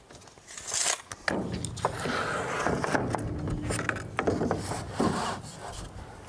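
A long board sliding and scraping across a sliding miter saw's table and fence as it is set in place, with knocks as it is handled and a loud knock about a second in.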